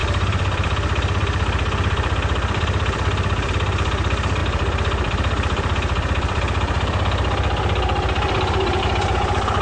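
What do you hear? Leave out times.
Kymco Racing 150 scooter's single-cylinder four-stroke engine catching and settling into a steady idle.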